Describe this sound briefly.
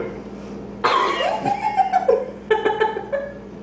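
A person's voice, not in clear words.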